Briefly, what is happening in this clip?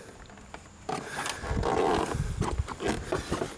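Plastic dehumidifier casings being handled and shifted against one another: scattered hard knocks.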